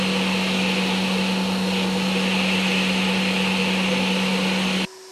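Steady electrical hum with a hiss. It cuts off suddenly about four and a half seconds in, leaving only a faint thin tone.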